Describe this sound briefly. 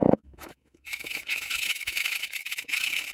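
Rusted steel parts scraped and pried out of a corroded steel bayonet scabbard's mouth with a thin metal rod: several bursts of rough scraping among scattered small metallic clicks and knocks. The internal spring is rotten with rust.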